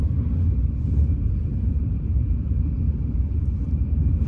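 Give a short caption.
Shinkansen bullet train running at speed, heard from inside the passenger car as a steady low rumble. The sound shifts abruptly a few times where the recording is cut.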